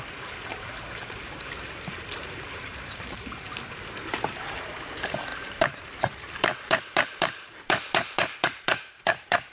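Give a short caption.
Cleaver chopping lemongrass stalks on a wooden chopping block.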